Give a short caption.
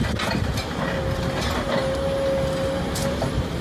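Tracked hydraulic excavators working demolition rubble: a steady diesel engine rumble with a faint steady whine, broken by irregular sharp clatters and crashes of broken brick and concrete being grabbed and dropped by a demolition grab.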